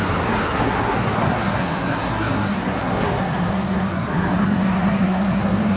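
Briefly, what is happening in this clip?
Road traffic: car engines running and passing, a steady low hum under a hiss of traffic noise.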